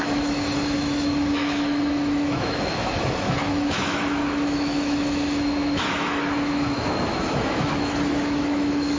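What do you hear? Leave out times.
CNC circular saw blade sharpening machine running, its motor and grinding wheel making a steady loud noise.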